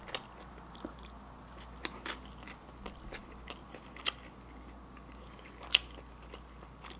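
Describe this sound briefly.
Close-miked chewing of a soft-bun sloppy joe sandwich with ground-beef filling: wet mouth clicks and smacks come irregularly, with a few sharper louder ones.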